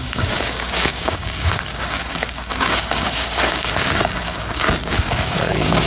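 Yellow padded paper mailer being handled and torn at by hand: irregular crinkling and crackling of the paper, with a sharp snap about five seconds in.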